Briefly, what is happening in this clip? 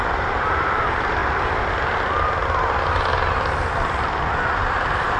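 Paramotor engine droning steadily in the distance as the aircraft flies over, its pitch drifting slowly, with wind rumbling on the microphone.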